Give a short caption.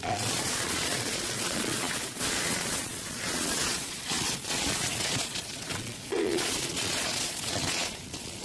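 Plastic shopping bags rustling and crinkling as groceries are unpacked. Glass bottles and jars knock and clink on a table top, with a couple of sharper knocks.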